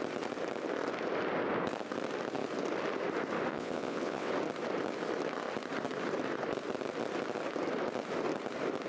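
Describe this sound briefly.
Aerial fireworks bursting overhead: a long, unbroken run of dense crackling and popping, with no single blast standing out above the rest.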